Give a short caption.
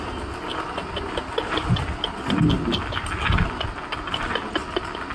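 Footsteps of a person walking on a hard tiled floor.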